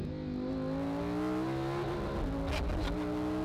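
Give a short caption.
Lamborghini Huracán EVO's 5.2-litre naturally aspirated V10 at full throttle, heard from inside the cabin.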